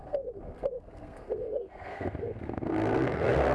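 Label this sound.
motorcycle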